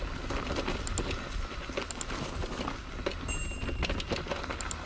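Electric mountain bike rolling down a rough, loose trail: a steady low rumble from the tyres, with frequent knocks and rattles from the bike over stones and roots.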